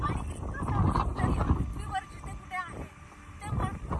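Strong, gusty wind buffeting the microphone, a low rumble that is loudest in the first two seconds and eases near the end, with a voice heard over it.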